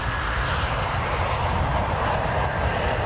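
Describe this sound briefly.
Jet engines of an SR-71 Blackbird passing low overhead: a loud, steady rushing jet noise, with a faint whine that slides slowly down in pitch.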